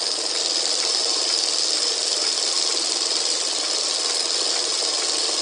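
Small model Stirling engines running together, the alcohol-burner engine among them, giving a continuous mechanical whir with a steady high-pitched tone.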